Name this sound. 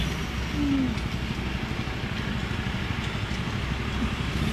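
motorcycle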